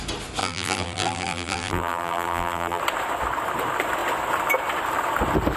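Storm sound: hail and rain clattering in many sharp impacts on hard surfaces. About two seconds in it cuts to the steady rush of a heavy downpour.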